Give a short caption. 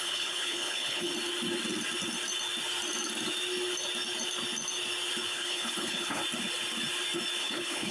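Electric hand mixer running steadily, its beaters whipping cream and melted chocolate into chocolate cream in a glass bowl.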